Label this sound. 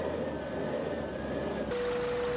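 truck engine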